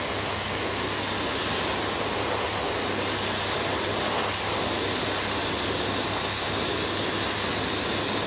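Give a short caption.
Airbrush spraying paint onto a crankbait lure body: a steady rush of air and paint mist in three long bursts with short breaks between them.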